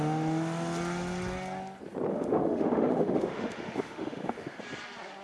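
Renault Twingo rally car's engine pulling away under acceleration, its pitch rising steadily, breaking off about one and a half seconds in. Then a rustling noise with scattered clicks, and near the end the faint engine of a distant approaching Ford Fiesta rally car.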